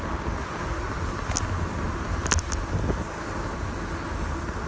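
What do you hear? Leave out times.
Steady low rumble of a car's engine and tyres heard from inside the moving car.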